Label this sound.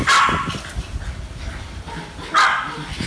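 dog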